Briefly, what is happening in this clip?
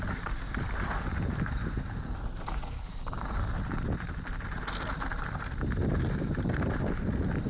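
Wind rushing over an action camera's microphone as a mountain bike descends a dirt trail at speed. Under it.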